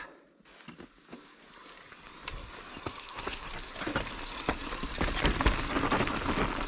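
Mountain bike rolling down a loamy dirt trail: tyre noise on the dirt, with the chain and frame rattling and clicking. It grows louder from about one and a half seconds in and eases off near the end.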